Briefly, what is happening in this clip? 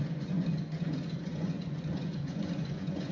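Homemade flywheel magnet-engine rig running: its small electric motor and heavy steel flywheel give a steady mechanical hum that slowly grows louder.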